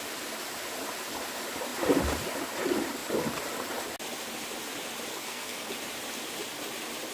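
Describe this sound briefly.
Shallow forest stream running steadily.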